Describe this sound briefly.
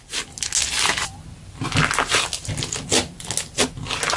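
Crunchy white slime mixed with small coloured beads being squeezed, stretched and pressed by hand: irregular bursts of crackling and crunching, with short quiet pauses between handfuls.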